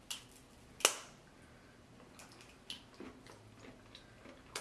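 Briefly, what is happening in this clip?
Close-up eating of a seafood boil: scattered clicks, snaps and cracks of shellfish shells being handled and pried apart by hand.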